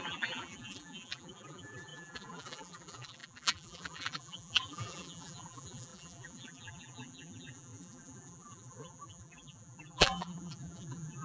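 A PCP air rifle fires once about ten seconds in: a single sharp crack, the loudest sound. Two fainter sharp clicks come about three and a half and four and a half seconds in, and a duck splashes in the water at the start.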